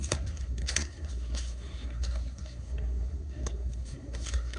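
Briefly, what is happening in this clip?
Photocards being handled and slid into plastic sleeves and binder pockets: light plastic rustling, scraping and small clicks, over a steady low hum.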